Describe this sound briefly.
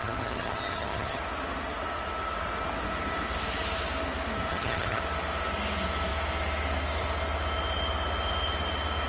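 British Rail Class 67 diesel-electric locomotive, with its EMD two-stroke V12, hauling a passenger train slowly over pointwork as it approaches and passes. It grows steadily louder: a deep engine rumble under a steady high whine.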